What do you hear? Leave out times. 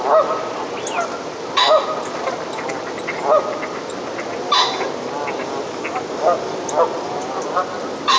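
A flock of Canada geese honking.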